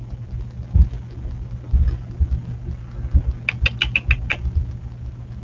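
A quick run of six sharp clicks, about seven a second, of the kind made at a computer desk, near the end. A few soft low thumps come before them, over a steady low hum.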